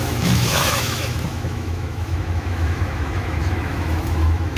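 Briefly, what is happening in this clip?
Electric drill with a mixing paddle running in a tub of thick bungeoppang batter, stiff because only half the water is in yet.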